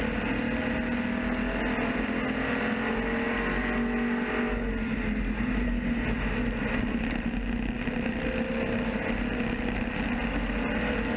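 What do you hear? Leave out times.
Modified race car engine running at racing speed, heard on board; its pitch climbs again and again as it accelerates and drops back as it lifts, with other cars' engines running close by.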